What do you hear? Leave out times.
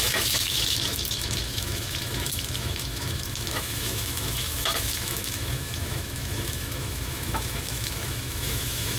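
Food sizzling and frying in oil in a pan over a gas burner: vegetables being sautéed.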